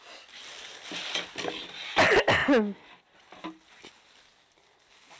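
Plastic packaging wrap crinkling as it is handled, then a short, loud cough a little over one and a half seconds in.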